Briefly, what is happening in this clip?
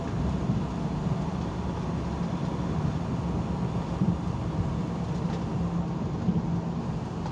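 Steady drone inside the cab of a semi truck cruising at highway speed: the diesel engine hum and tyre and road noise.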